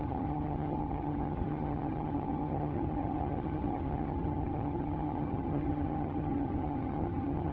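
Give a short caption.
Ueno-Tokyo Line commuter train running, heard from inside the passenger car: a steady rumble of the moving train with a constant low hum and a higher hum.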